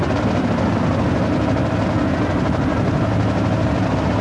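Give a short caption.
Marching band drumline (snare drums, tenor and bass drums) playing a fast, unbroken drum pattern at a steady level.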